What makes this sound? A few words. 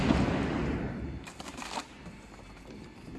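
cutting machine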